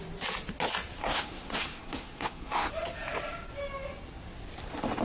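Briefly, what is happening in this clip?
Steel trowel scraping and knocking against a plastic basin while working and scooping wet sand-and-cement mortar: runs of sharp clicks and taps broken by several longer scraping passes.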